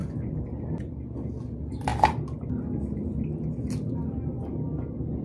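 A person biting into and chewing a raw green mango, with one loud crisp bite about two seconds in and a few smaller clicks of chewing, over a steady low hum.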